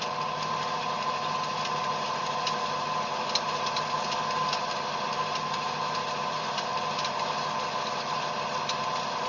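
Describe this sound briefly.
Ford 7610 tractor's diesel engine running steadily under load while a PZ 300 rotary rake rows up cut grass, with a steady whine and scattered light clicks.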